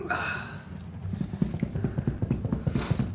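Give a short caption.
Pained, wordless vocal sounds from people suffering the burn of extremely spicy noodles: a few short breaths or sniffs early on.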